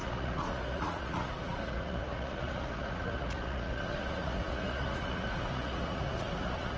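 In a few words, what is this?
machine hum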